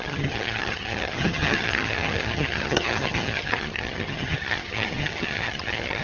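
Wind buffeting a camera microphone on a mountain bike ride, irregular low thumps about once a second over a steady rushing hiss.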